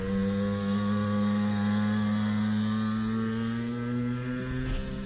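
Small 50cc dirt bike engine running close by. Its pitch creeps up slowly for several seconds, then eases off near the end, with a short knock.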